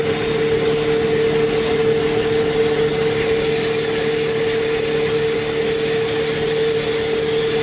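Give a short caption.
Wood lathe's electric motor running steadily with its spindle turning: an even hum.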